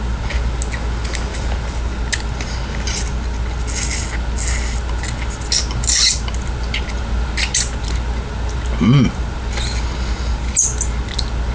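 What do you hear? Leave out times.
Wet mouth sounds, scattered lip smacks and sucks, as a man sucks the juice out of a lime wedge.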